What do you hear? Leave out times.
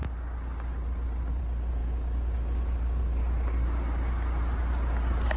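A car running, heard from the open cabin of a convertible: a low steady rumble that grows slowly louder, with a few faint clicks.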